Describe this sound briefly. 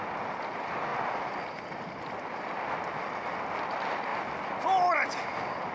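Bicycle rolling fast along a dirt track, with steady wind and tyre noise throughout.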